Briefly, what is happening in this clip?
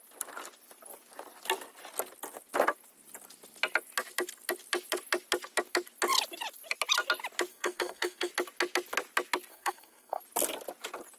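Burnt logs and branches being handled and dropped: a few heavy thuds.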